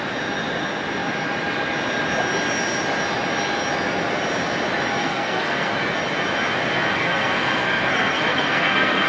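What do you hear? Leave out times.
Airbus A320's twin turbofan jet engines at takeoff power during the takeoff roll: a rushing noise with a steady high whine on top, growing steadily louder as the airliner approaches.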